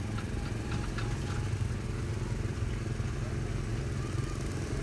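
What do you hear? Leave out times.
Small gasoline engine of a Tomorrowland Speedway ride car running steadily under way, a low drone heard from on board, with light scattered rattles.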